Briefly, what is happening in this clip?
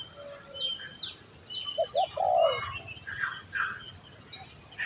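Spotted dove cooing.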